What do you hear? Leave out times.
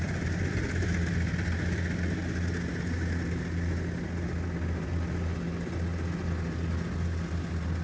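Kubota combine harvester's diesel engine running steadily under harvesting load.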